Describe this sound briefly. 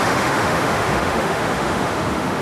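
Water rushing steadily over a low river dam's weir.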